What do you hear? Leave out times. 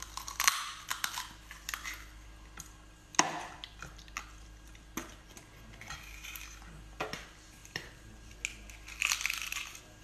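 Sea urchin shell and spines crunching and cracking as the urchin is bitten and pried apart by hand.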